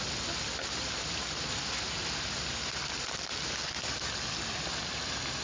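Crabs frying in a pan over a strong fire: a steady sizzling hiss, with a few sharp pops and crackles, most of them bunched together about halfway through.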